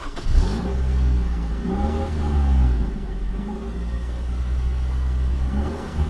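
Honda BR-V's 1.5-litre four-cylinder petrol engine started with the key: the starter cranks briefly and the engine catches within about a second. It then runs, its pitch rising and falling a few times as it is revved lightly.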